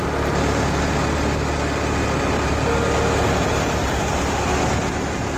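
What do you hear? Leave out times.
Motorcycle riding along a road: steady engine and road noise mixed with wind rush.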